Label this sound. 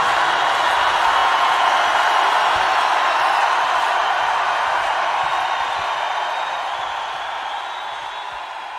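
crowd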